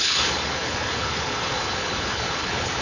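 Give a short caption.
Power drill running a left-hand drill bit into a broken hardened head stud in an engine block.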